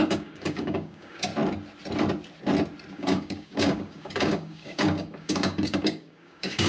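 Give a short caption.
A stiff faucet aerator being screwed onto a kitchen faucet spout.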